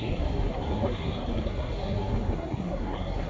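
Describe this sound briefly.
Narrow-gauge peat-railway diesel locomotive running slowly with a full train of peat wagons, a steady low engine rumble.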